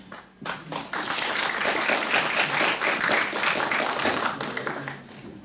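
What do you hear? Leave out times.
Audience applauding: a few scattered claps.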